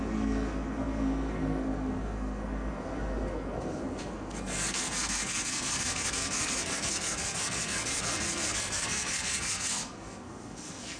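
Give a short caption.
Hand sanding of primer surfacer on a car body panel, sandpaper scraping back and forth.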